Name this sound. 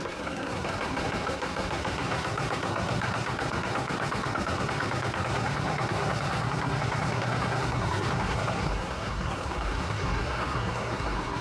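tractor engine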